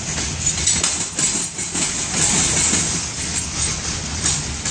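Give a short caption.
Covered hopper cars of a passing Norfolk Southern freight train rolling by: a steady rumble of steel wheels on the rails, broken by irregular clicks and knocks.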